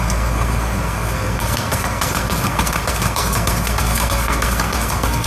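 Tarot cards being handled and drawn from the deck: a quick, irregular run of light clicks and snaps that starts about a second in.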